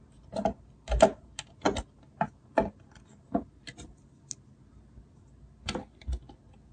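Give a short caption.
Plastic Lego bricks clicking and rattling as they are handled and pressed together, in irregular clusters of sharp clicks.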